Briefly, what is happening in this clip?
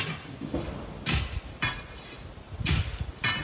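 Hand tools striking rock.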